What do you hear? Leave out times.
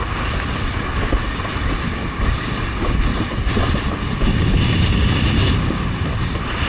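Windsurf board sailing across choppy water: wind buffeting the microphone over the rushing and slapping of water along the board.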